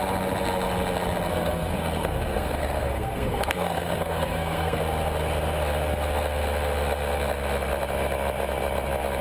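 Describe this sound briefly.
Honda MB100's single-cylinder two-stroke engine running under way, heard from the bike itself.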